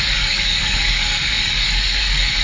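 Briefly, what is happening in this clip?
Snowmobile engine running at trail speed.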